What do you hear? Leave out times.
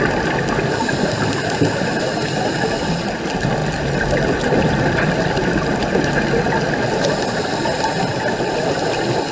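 Muffled underwater sound as heard by a diver's camera in its housing: a steady crackling hiss.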